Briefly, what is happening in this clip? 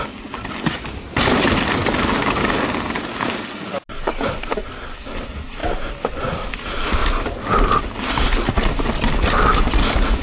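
Mountain bike ridden over a dirt trail: tyres on dirt and the bike rattling and clattering over bumps in an irregular knocking run.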